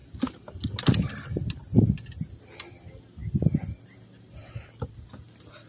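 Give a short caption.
Irregular handling noises in a plastic kayak while a just-landed small catfish is held.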